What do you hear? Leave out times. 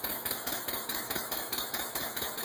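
Early vintage tractor engine running steadily on its first start under its owner.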